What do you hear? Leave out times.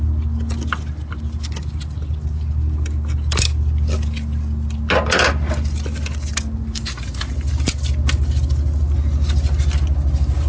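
Metal clinks and knocks as an A/C compressor and its aluminium refrigerant lines are handled and worked loose in an engine bay, with a few sharp clacks.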